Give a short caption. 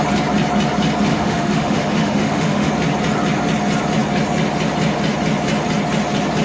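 Diesel locomotive's engine idling steadily with an even, regular beat while it stands on a turntable.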